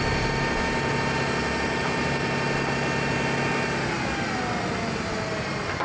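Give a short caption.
Truck engine and its hydraulic system running steadily to work an Altec DC47TR digger derrick's boom, with an even whine.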